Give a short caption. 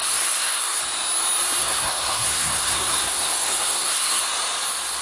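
Electric drill driving a paddle mixer through Thermix chimney insulation and water in a plastic tub.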